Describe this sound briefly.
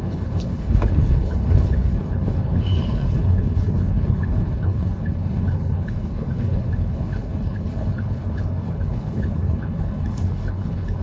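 Car driving on city streets, heard from inside.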